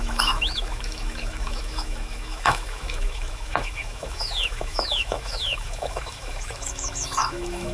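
Small knife working a miniature carrot on a wooden board, with two sharp clicks of the blade on the board about two and a half and three and a half seconds in. Birds chirp in the background over a faint trickle of water.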